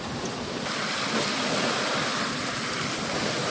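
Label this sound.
wind and waves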